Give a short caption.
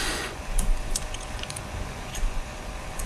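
Light clicks from a computer keyboard and mouse at a desk: a couple of single clicks.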